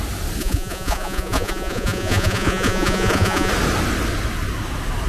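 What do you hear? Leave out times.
Sea waves breaking on a beach.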